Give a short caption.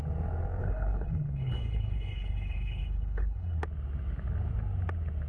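Steady low rumble of vehicle engines and road noise in city traffic, with engine pitches drifting up and down.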